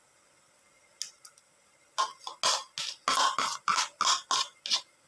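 A spoon tapping and scraping against a bowl in a quick run of sharp clicks, about three or four a second, knocking the last of the beaten egg out of the bowl.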